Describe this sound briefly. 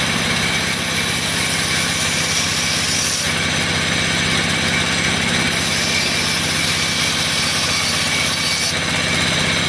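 Band sawmill running steadily, its blade ripping a wooden board lengthwise into lumber as the board is pushed through.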